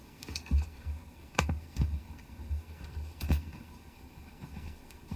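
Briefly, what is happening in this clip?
Scattered light clicks and taps of small metal fittings and screws being handled and worked loose on an antique powder horn.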